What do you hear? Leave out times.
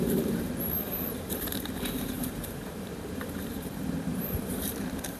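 Onions being pulled from garden soil and laid into a slatted wooden crate: rustling of the stalks, crackle of soil and occasional knocks and scrapes, over a steady low rumble.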